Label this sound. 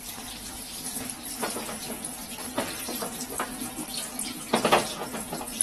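water tap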